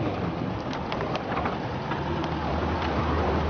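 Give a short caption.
Steady low hum of a car's engine and road noise heard from inside the moving car, with scattered light clicks and crackles over it.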